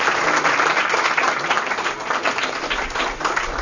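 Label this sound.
applause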